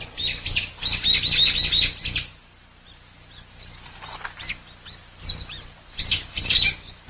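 Small birds chirping: a quick run of short, high chirps for the first two seconds or so, a few scattered calls, then another flurry near the end.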